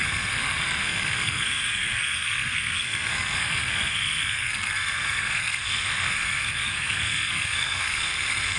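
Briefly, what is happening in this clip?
Loud, steady rush of freefall wind buffeting a helmet camera's microphone during a wingsuit flight.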